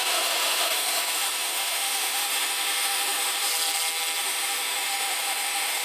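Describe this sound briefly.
YAG laser cutting machine cutting 6 mm steel plate.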